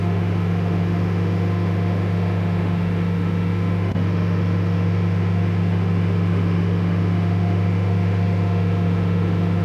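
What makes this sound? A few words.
hum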